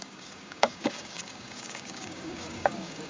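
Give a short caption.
Bursts of quick, light hammer taps, metal striking metal, seating hex nuts into the recesses of plywood star knobs: about ten short runs of rapid taps.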